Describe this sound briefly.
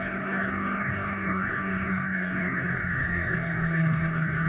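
A ministock racing car's engine running hard on a dirt oval, heard from inside the cabin, its note falling and rising again several times as the driver lifts and gets back on the throttle round the track.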